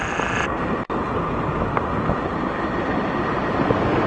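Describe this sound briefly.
Wind buffeting the microphone.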